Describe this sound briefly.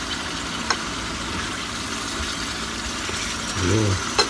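Sweet potato slices sizzling steadily in hot oil in a frying pan, with a few light clicks of a fork and wooden spatula against the pan as the slices are turned.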